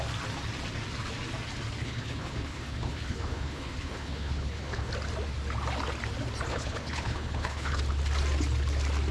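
Spring water splashing and trickling steadily from rock spouts into hot spring pools, a little louder in the second half, with a steady low rumble underneath.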